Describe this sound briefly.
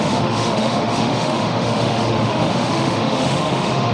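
Chalkboard duster wiping chalk off a blackboard in repeated strokes, heard over a steady background hiss.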